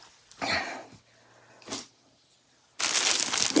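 A couple of faint, brief rustles, then about three seconds in a plastic shipping bag crinkling loudly as it is handled.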